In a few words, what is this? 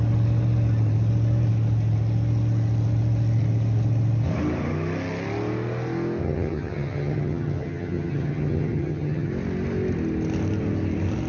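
car engine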